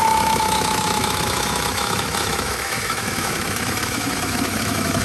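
Cordless reciprocating saw running under load, its blade cutting through a building block with a steady, harsh buzz.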